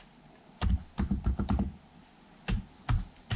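Computer keyboard keys being typed in short, uneven runs of clicks with brief pauses, as a Wi-Fi passphrase is entered.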